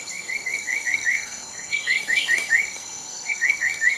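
An animal calling in three quick bursts of short rising chirps, four to seven notes each, over the steady high drone of forest insects.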